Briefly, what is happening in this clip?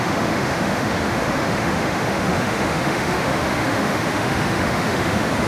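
Ocean surf breaking and washing up onto a flat sandy beach: a steady rush of waves.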